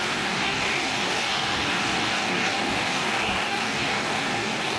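Rotary spinner tool for tile and grout cleaning working over wet ceramic floor tile: a steady, even rush of pressurised water spray and vacuum recovery.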